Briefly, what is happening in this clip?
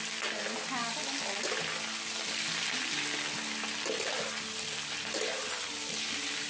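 Raw shell-on shrimp sizzling in hot oil and garlic in a metal wok, stir-fried with a metal ladle that clicks and scrapes against the wok.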